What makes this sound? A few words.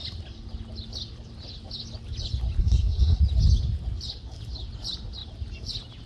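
sparrow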